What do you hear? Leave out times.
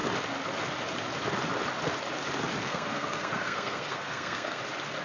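Steady rain falling on a flooded paved surface, drops splashing into the shallow standing water, with water trickling down a wall.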